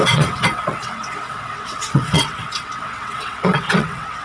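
Tableware clinking and knocking on a dining table as dishes and utensils are handled: three small clusters of sharp clinks, near the start, a little past two seconds in, and near four seconds in.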